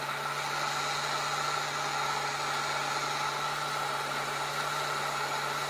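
Countertop blender motor running at one steady speed with a constant hum, blending a runny cake batter in a glass jar.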